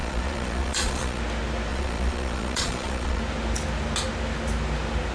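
Fork clinking against a plate while eating, three sharp clinks a second or two apart, over a steady low hum.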